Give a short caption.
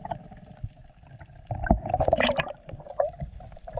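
Underwater recording of a freediving spearfisher swimming: water rushing and gurgling against the camera, sharp clicks and knocks, and a faint steady whine underneath.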